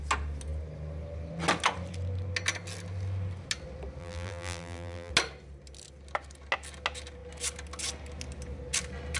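A socket ratchet clicking and clinking as it loosens the nut on an alternator's output terminal, with a denser run of quick clicks near the middle, over a low steady hum.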